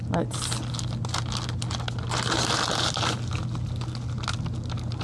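Clear plastic bag crinkling and rustling as it is handled and rummaged through, in irregular crackles that are busiest about two and a half to three seconds in.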